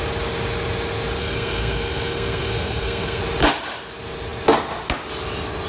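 Compressed air hissing into a scooter tire through an air chuck on the valve stem, over a steady hum. A little over three and a half seconds in, the hiss cuts off with a sharp click, and two more sharp clicks follow.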